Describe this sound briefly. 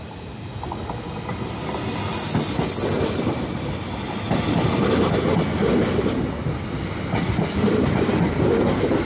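SNCB AM08 Desiro electric multiple unit passing at close range.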